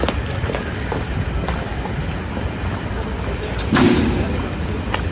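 City street background: a steady low rumble of distant traffic with a few faint clicks. A short snatch of a passing voice comes about three and a half seconds in.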